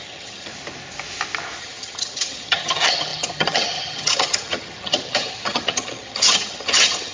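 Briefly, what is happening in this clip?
Hand socket ratchet clicking in fast runs as studs are backed out of the engine computer's mounting on the firewall.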